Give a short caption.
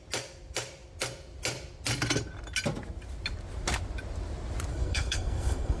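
Sharp knocks as a hand-held tire bead breaker is pounded in between a tractor tire's bead and its steel rim.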